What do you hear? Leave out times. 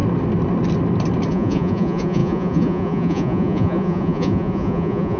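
Steady cabin noise of a Boeing 737-800 on its descent, heard from a window seat beside the wing: a loud, even drone of the CFM56 engine and airflow with a constant hum running through it. Scattered faint ticks sit on top of the drone.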